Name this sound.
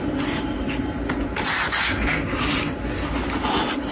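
book page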